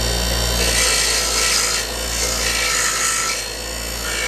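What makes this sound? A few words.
bench grinder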